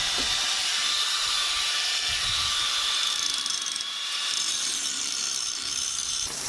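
Angle grinder running with a steady high whine as its abrasive disc grinds weld beads off a steel railroad-track anvil. The sound turns rougher and noisier about six and a half seconds in.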